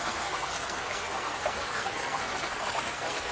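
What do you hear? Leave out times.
Running water babbling steadily, with many small trickles and splashes.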